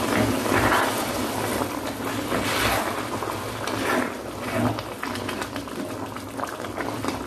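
Chicken curry bubbling in a metal kadai as a spatula stirs through the thin, watery masala, with small crackles and a few brief scrapes; it gets gradually quieter toward the end. The gravy is heating up after hot water has just been added.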